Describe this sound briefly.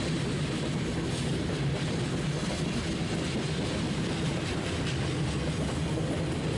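Freight train's boxcars and refrigerator cars rolling past close by: a steady, loud rumble of steel wheels on the rails with clickety-clack from the wheels crossing the rail joints.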